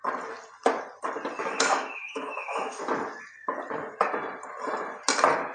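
A spoon stirring and scraping taro root pieces around a metal pan, knocking sharply against the pan several times, the loudest knocks about half a second in, about one and a half seconds in, and near the end.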